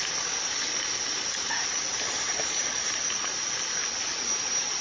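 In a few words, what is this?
animal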